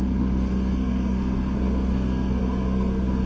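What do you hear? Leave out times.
Steady drone of a single-engine light plane's piston engine and propeller in cruise flight, heard inside the cockpit.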